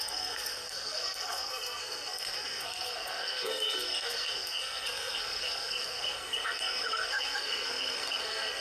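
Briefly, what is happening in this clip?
Cricket-like insect chirping in a steady, evenly pulsing trill.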